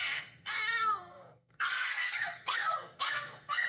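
Husky puppy howling and whining in high, wavering cries, crying to be let out of its pen: one long cry, then a falling one, then a string of shorter cries.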